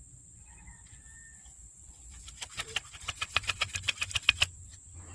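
Wooden ramrod tamping the load down the barrel of a homemade muzzle-loading blackpowder pistol. It makes a quick run of about fourteen sharp taps, about seven a second, that grow louder.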